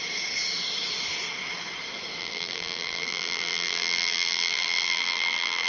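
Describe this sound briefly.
F-16 jet engine idling as the fighter taxis in on the ramp: a steady high-pitched whine of several held tones over a rushing hiss.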